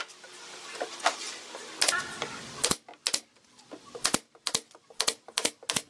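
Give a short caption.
Pneumatic brad nailer firing about a dozen sharp shots into a pine base board.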